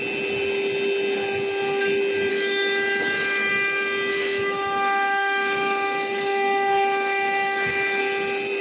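A 9 kW CNC router spindle cutting an MDF panel, giving a steady whine with overtones that fade in and out, over a rushing noise of cutting and dust extraction.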